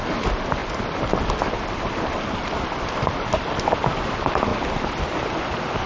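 Horse walking on a trail: scattered hoof clops and sharp knocks at an uneven pace over a steady hiss, the loudest knock about four and a half seconds in.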